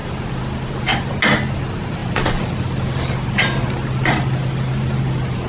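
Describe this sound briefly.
Sharp little clicks and taps of a three-blade plastic propeller and its metal shaft being handled and set on a Du-Bro prop balancer, about eight of them at uneven intervals. A faint low hum sits beneath.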